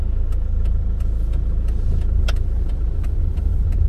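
Steady low rumble of a car running, with a few faint clicks over it.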